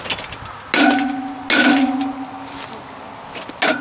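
Three sharp metal clanks from a bicycle wheel mounted flat on a post as it is handled and worked on with a hand tool, each clank ringing on for a moment. The first comes about a second in, the second soon after, and the third near the end.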